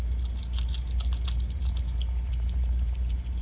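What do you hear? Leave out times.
Fancy rat nibbling and chewing a cherry tomato: a run of small quick clicks and smacks.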